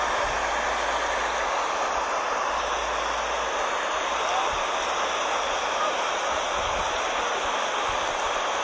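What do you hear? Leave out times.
Steady rush of river water pouring over a low weir: an even, continuous hiss of white water.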